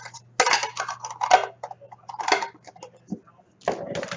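Irregular clicks, clinks and short rustles of hard items being handled on a tabletop, over a steady low electrical hum.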